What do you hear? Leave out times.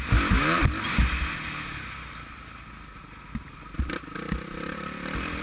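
Suzuki RM-Z450 four-stroke single-cylinder motocross engine revving up and dropping off again and again as it is ridden hard over a rough dirt track. Heavy wind buffeting and knocks from the bumps sound on the helmet-mounted camera's microphone.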